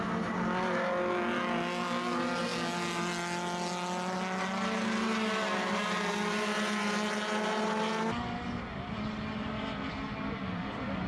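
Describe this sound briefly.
Engine of a 1600 cc touring race car heard from inside the cockpit, running hard at high revs.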